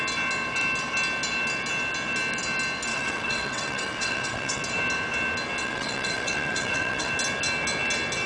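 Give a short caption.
San Diego Trolley light-rail cars running on street track with a steady whine, wheels clicking a few times over rail joints.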